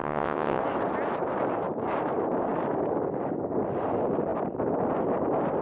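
Strong wind buffeting the microphone, a steady, loud rushing roar.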